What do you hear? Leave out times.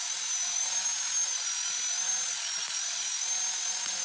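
A small electric motor whining steadily at a high pitch over a hiss, its pitch wavering slightly.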